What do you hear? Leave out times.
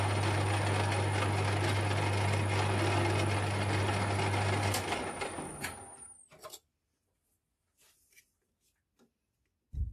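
Metal lathe running, its tool turning down aluminium stock, with a steady motor hum under the cutting noise.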